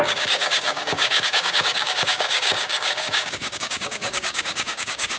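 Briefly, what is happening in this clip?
Abrasive sanding sponge rubbed quickly back and forth over a rusty steel radiator fan shroud, taking off the rust.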